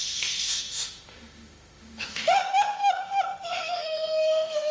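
A performer laughing loudly and breathily. After a short pause comes a long, high-pitched laughing cry held for nearly three seconds, pulsing at first and then sinking slightly in pitch.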